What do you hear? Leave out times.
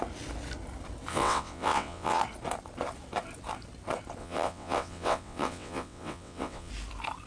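Dry chalk chunks being bitten and chewed, picked up close by a clip-on microphone.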